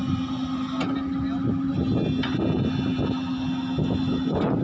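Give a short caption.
Excavator hydraulics driving a newly installed vibro hammer attachment under test, a steady mechanical tone over rattling machine noise.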